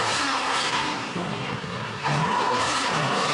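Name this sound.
car exhaust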